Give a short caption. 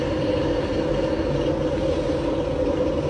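Steady, unbroken hum of room noise with a few faint held tones.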